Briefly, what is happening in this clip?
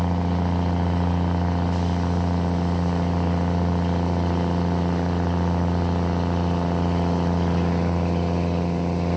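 Diesel train engine revving up as the train pulls away from a station.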